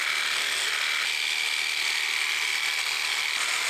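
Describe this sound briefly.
Theragun percussive massage gun running against the thigh: a pretty loud, steady electric-drill-like buzz with a high whine over it, starting abruptly.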